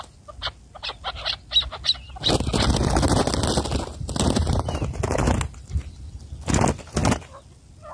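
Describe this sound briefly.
Chukar partridges calling in rapid runs of short, sharp clucking notes.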